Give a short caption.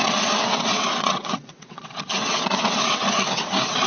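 Manual Mora hand ice auger cranked through lake ice.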